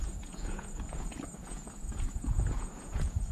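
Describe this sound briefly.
Footsteps on a paved walkway heard from a body-worn action camera.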